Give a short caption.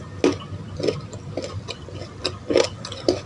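A person biting and chewing slices of raw green mango: crisp crunching made of many irregular, sharp crackles.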